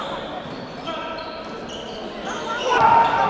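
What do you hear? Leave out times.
Basketball game in an echoing sports hall: the ball bouncing on the court and players' voices calling out.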